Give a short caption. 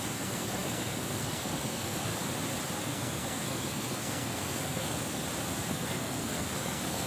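A river in flood, its muddy water rushing and churning over its banks in a steady, loud wash of noise that never lets up.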